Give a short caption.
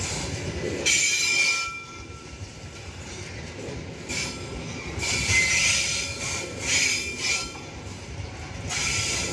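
Long freight train of open-top wagons rolling past at close range.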